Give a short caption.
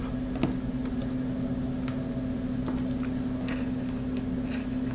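Scattered small clicks and taps of fingers handling a plastic cinewhoop frame and fitting the video transmitter's MMCX antenna pigtail connector, over a steady low hum.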